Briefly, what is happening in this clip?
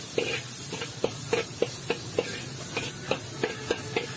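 Stir-frying in a steel wok.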